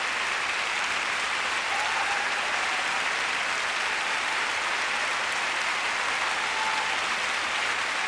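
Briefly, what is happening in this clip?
Large concert-hall audience applauding steadily, with a few short calls from the crowd standing out above the clapping.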